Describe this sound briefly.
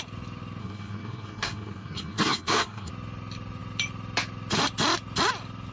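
Pneumatic wrench on an air hose, run in short bursts, mostly in quick pairs, as it drives the nuts that hold new sickle sections onto a combine header's cutter bar. A steady engine drone runs underneath.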